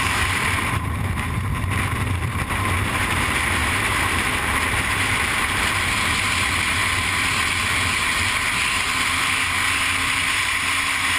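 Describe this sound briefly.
Steady rush of freefall wind blasting over a helmet-mounted camera's microphone during a skydive.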